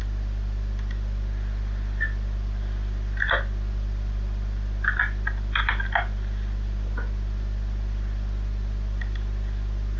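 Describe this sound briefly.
Computer keyboard typing in short bursts of keystrokes, with a few single key clicks between the bursts, over a steady low hum.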